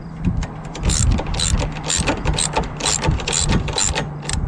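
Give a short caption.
Hand tools clicking and clinking on stainless-steel anchor-bracket hardware being fitted to a boat's rail. Scattered light clicks come first.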